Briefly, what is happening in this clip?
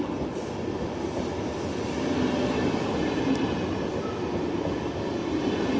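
Double-deck InterCity passenger carriages rolling past as the train pulls out of the station, a steady rolling rail noise.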